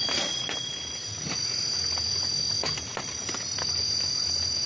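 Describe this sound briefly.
Night insects calling in long, steady, high-pitched trills, several overlapping and starting one after another, over a steady hiss. Scattered sharp ticks and knocks are heard among them.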